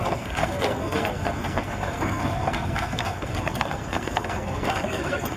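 A team of Clydesdale draught horses walking on a paved road, many hooves clip-clopping in an irregular, overlapping patter, with voices in the background.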